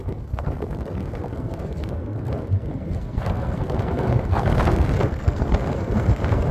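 Blizzard wind blowing hard and buffeting the microphone. About halfway through a stronger gust of wind-driven snow swells into a louder hiss, then eases off near the end.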